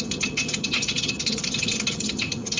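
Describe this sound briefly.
Mustard seeds crackling and popping in hot oil in a small stainless steel pan while a tadka is tempered.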